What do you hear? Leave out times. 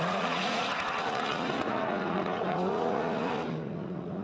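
Drift car's engine revving hard, its pitch swinging up and down as the throttle is worked through a slide, with tyres squealing and skidding.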